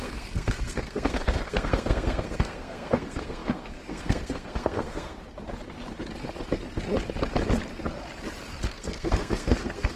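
Mountain bike riding over a rough trail: a dense, irregular clatter of knocks and rattles over a low rumble.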